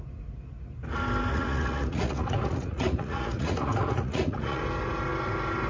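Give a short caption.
Cricut Maker cutting machine running a cut: its carriage and roller motors whine in several steady tones.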